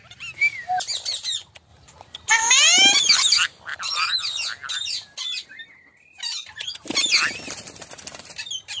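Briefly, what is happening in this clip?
Rose-ringed parakeets calling.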